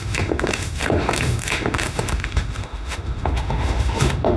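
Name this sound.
paper squishy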